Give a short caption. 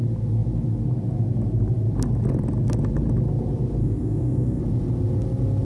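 Car engine running at fairly steady, moderate revs under a heavy rumble of road and tyre noise, as heard from inside the car.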